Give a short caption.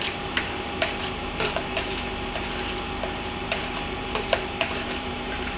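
Spoon scraping and tapping against the inside of a plastic mixing bowl, clearing out leftover homemade ice cream mixture, in runs of rapid clicks with pauses between. A steady electrical hum runs underneath.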